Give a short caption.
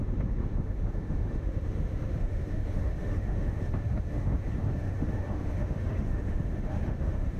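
Motorboat under way at speed: a steady engine hum beneath loud wind buffeting the microphone and water rushing past the hull.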